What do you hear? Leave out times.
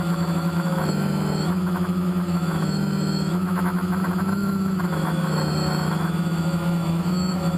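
Small multirotor drone's electric motors and propellers humming steadily as heard from the aircraft itself, the pitch stepping up and down a few times as it manoeuvres.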